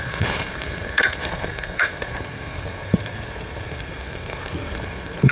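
Small kindling fire crackling, with a faint hiss and a few sharp pops: a double pop just over a second in, another at about two seconds, and one near the end.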